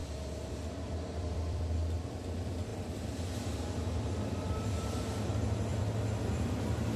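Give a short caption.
A freight train of tank wagons runs through a station at speed.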